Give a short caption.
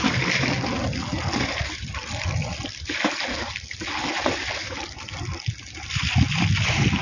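Borewell water gushing from two plastic delivery pipes of a compressor-driven double pump and splashing onto dry soil, the flow surging and easing.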